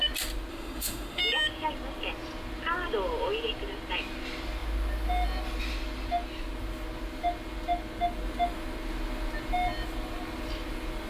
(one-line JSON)
{"title": "yokohama, post office", "date": "2011-07-01 12:34:00", "description": "At the yokohamamimato post office. General atmosphere and the sound of two banking machines.\ninternational city scapes - topographic field recordings and social ambiences", "latitude": "35.45", "longitude": "139.64", "timezone": "Asia/Tokyo"}